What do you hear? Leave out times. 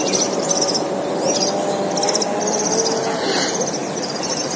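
Birds chirping and calling over a steady background hum, with a few small clicks from bonsai wire being handled.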